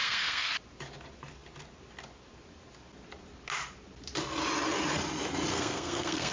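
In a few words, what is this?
packing paper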